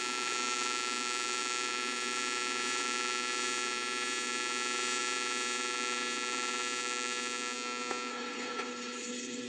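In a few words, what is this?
TIG welding arc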